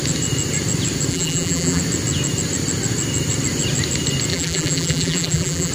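Outdoor riverside ambience: a steady low rumble with a few faint, scattered high chirps.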